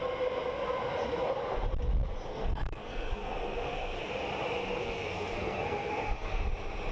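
JR East E235-series Yamanote Line electric commuter train pulling into the station and running past close by, its wheels and running gear rumbling. The low rumble is heaviest about two to three seconds in, and a high steady whine comes in from about four seconds as the train slows along the platform.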